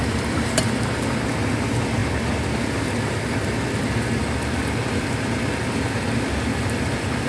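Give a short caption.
Fish in coconut milk boiling in a pan, bubbling steadily over a low rumble.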